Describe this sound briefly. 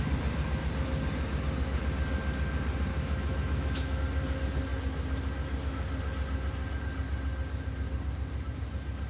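GE P40DC diesel locomotive running as it hauls a train past and away.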